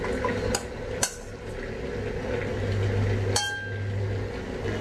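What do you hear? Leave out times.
A metal spoon scraping and knocking against a steel bowl and an aluminium cooking pot as fried potato pieces are scraped into the pot, with repeated small clinks and knocks over a steady low hum.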